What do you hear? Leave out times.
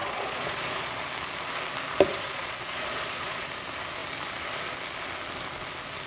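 Okra (ladies' finger) sizzling steadily as it dry-fries in a pan and is stirred now and then, with a few sharp clinks of the stirring utensil against the pan.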